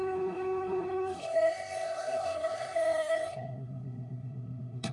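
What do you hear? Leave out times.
Train horn sounding three long blasts, the last one louder and pitched differently.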